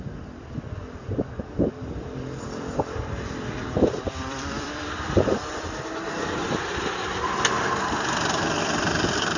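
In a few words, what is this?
kart engine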